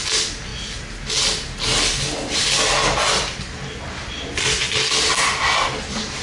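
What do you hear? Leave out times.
Kitchen knife slicing a long green onion on a wooden cutting board: crisp crunching cuts in about six short runs of strokes.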